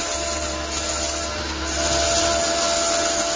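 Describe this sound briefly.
Onefinity CNC router's spindle whining steadily while a single-flute upcut spiral bit cuts 3/8-inch cast acrylic sheet, with a scratchy cutting noise; the footage is sped up to double speed.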